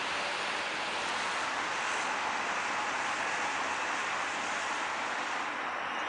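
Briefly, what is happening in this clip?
Steady outdoor background roar, even throughout, with no distinct engine note or horn.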